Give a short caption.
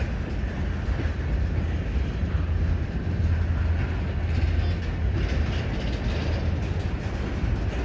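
Covered hopper cars of a freight train rolling past: steel wheels on the rails making a steady rumble.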